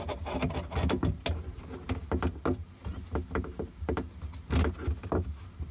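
Irregular clicks, knocks and rattles of a ratchet, bolt and mounting hardware being worked inside a plastic kayak hull, over a low hollow rumble of the hull being handled.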